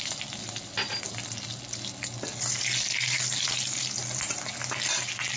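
Cumin seeds, bay leaf and green chillies sizzling in hot mustard oil in a metal kadai, with a metal spatula stirring and scraping against the pan in scattered clicks.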